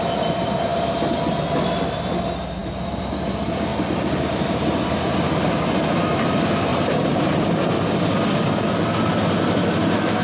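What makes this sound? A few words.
freight train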